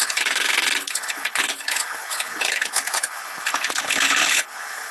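Drill bit cutting into spot welds on sheet-steel truck bed and tail-panel metal, in rough, chattering bursts of under a second: the loudest near the start and about four seconds in, a shorter one around three seconds.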